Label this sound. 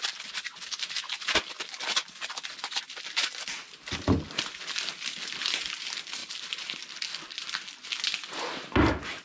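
gloves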